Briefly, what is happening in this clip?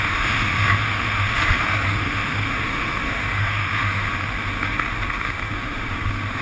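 Motorcycle engine running steadily while riding along a gravel road, with constant road noise from the tyres.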